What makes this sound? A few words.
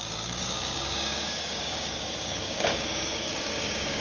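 tractor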